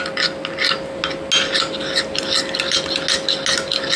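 A metal spoon stirring a thin flour-and-water slurry in a glass bowl, clinking and scraping against the glass in quick irregular taps, over a faint steady hum.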